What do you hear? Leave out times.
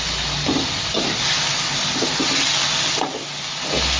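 Ground beef and ground beef tendon sizzling in a hot wok, stirred and scraped by a metal spatula, with frequent short scrapes and clicks of metal on the pan over a steady sizzle.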